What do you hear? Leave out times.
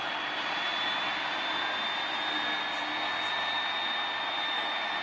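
Airbus A330-202 jet engine spooling up at start during pushback: a whine that climbs slowly and steadily in pitch over a roar that grows louder throughout.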